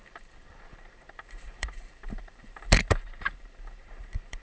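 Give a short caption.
Mountain bike riding fast down a rough dirt trail: a continuous rumble and rattle of tyres and bike with wind buffeting, broken by several sharp knocks as it hits bumps.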